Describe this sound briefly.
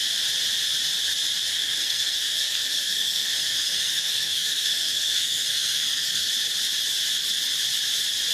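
Loud, continuous chorus of insects, a steady shrill buzz that holds without a break.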